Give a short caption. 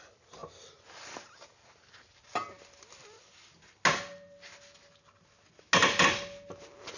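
Metal clanks and knocks of a wrench on a rusted, heat-gun-heated control arm bolt as it is forced to break loose. A handful of separate knocks.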